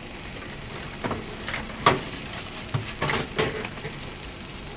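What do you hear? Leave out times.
Mochi rice cakes cooking in a frying pan.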